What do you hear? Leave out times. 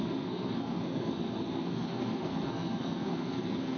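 Gas blowtorch flame running with a loud, steady rushing roar as it singes the skin of a plucked chicken.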